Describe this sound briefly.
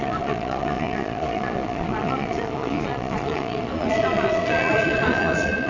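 Inside a C151B metro train running on elevated track: steady rumble of wheels on rail with a steady whine underneath.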